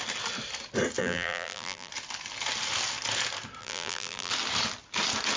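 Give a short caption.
Clear plastic bag crinkling and rustling as a plastic model-kit sprue is slid into it, in irregular bursts with a few light knocks.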